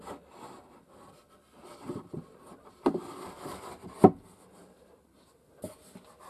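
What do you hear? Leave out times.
Wooden shelf boards and clamps being handled and fitted together on a workbench: irregular knocks, clicks and wood-on-wood rubbing and scraping.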